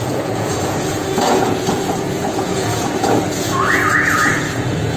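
Silicone spatula stirring and scraping wheat flour frying in ghee in a nonstick kadai, with a steady low sizzle and a sharp knock of the spatula against the pan about one and a half seconds in. A short run of three quick chirping squeaks sounds about four seconds in.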